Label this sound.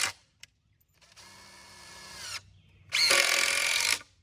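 circular saw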